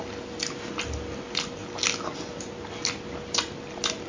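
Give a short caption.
Close-miked chewing of chicken curry and rice eaten by hand, with sharp wet mouth clicks and smacks scattered throughout. A faint steady hum runs underneath.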